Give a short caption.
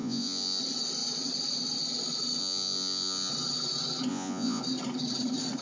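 A cutting plotter's knife carriage running as it cuts a memorial stencil mask.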